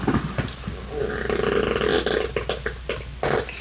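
Beanbag chair squeaking and rustling as a person sinks down into it, with a faint, drawn-out fart-like rasp about one to three seconds in and a few small clicks near the end.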